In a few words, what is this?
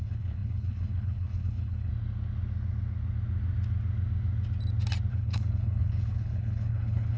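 diesel locomotive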